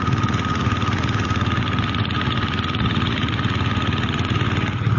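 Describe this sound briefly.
Engine of a small wooden passenger boat running steadily as the boat cruises across open water, a constant drone with a steady hum.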